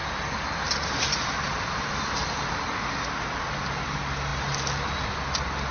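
Steady hum of city road traffic, with a low drone underneath and a few faint light clicks.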